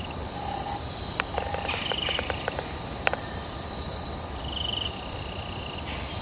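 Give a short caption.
A steady, high-pitched insect chorus.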